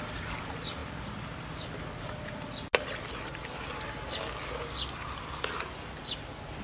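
Birds chirping in short, high, falling calls every second or so over a steady low rumble, with one sharp click about two and a half seconds in.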